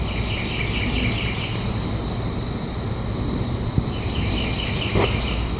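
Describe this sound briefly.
Insects chirring steadily in a high, continuous drone.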